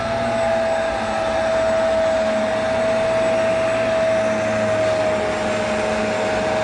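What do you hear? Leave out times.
Bissell PowerClean compact carpet washer running while it is worked over the carpet.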